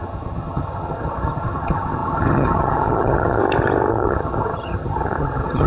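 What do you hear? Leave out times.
Wind rumbling on a handheld phone microphone outdoors.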